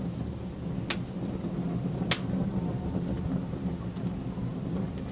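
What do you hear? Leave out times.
Open wood fire and coals burning with a steady low rumble, broken by a few sharp crackling pops.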